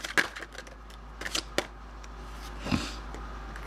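A deck of oracle cards being shuffled by hand: an irregular run of short, sharp card snaps and clicks, thickest in the first couple of seconds and sparser after.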